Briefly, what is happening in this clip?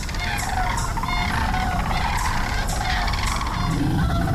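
A flock of sandhill cranes calling, many overlapping calls at once.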